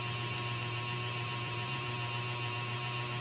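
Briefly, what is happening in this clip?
Steady low electrical hum with a faint high whine above it, unchanging throughout.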